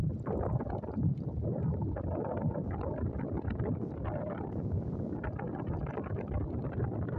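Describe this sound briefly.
Wind buffeting the microphone of a moving motorcycle, mixed with the motorcycle's engine running.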